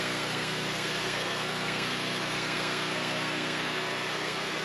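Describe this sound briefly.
Wood-Mizer LT40 portable band sawmill running steadily, its engine under load as the band blade saws boards off a Douglas fir cant.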